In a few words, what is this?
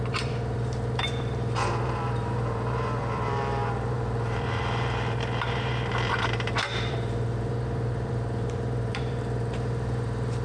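mallet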